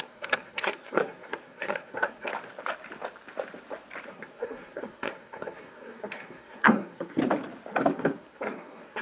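Footsteps of two men walking in boots: a quick, uneven run of knocks, a few steps a second, with a louder knock about six and a half seconds in.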